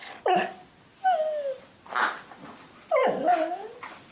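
Dog whining and yipping in play: a few short yips, one whine falling in pitch, and a longer wavering whine near the end.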